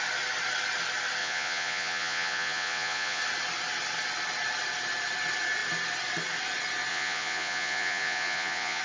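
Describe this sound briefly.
Sawmill saw machinery running: a steady high whine over hiss.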